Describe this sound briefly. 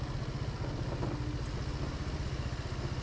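Motorcycle engine running as the bike is ridden, with steady road noise.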